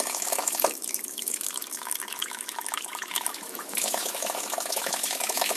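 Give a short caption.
A thin spring of water trickling and dripping down a rock face, splashing steadily into cupped hands.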